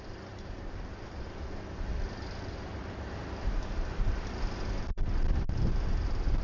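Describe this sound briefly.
Heritage diesel locomotive running with a steady low rumble, wind buffeting the microphone.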